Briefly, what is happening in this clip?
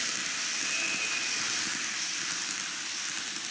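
N-gauge model trains, JR 485 series 3000 and E653 series 1100 models, running on superelevated track: a steady hiss of wheels on the rails.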